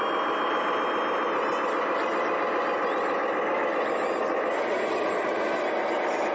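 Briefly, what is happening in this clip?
Continuous whine from a radio-controlled scale wheel loader's electric motors and gearing as it drives and works its bucket, the pitch wavering up and down with the load.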